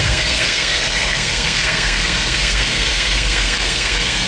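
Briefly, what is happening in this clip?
Chicken pieces frying in a pan, with a steady sizzle, and a few knife taps on a plastic cutting board as vegetables are cut.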